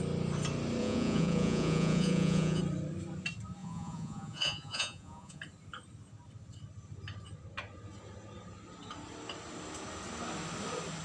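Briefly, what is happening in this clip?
Steel parts and pipe spacers clinking and knocking as they are set in place on the bed of a hydraulic bottle-jack press, in scattered sharp clinks.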